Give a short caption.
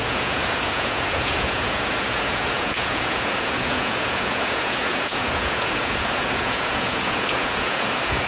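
Steady hiss of falling rain.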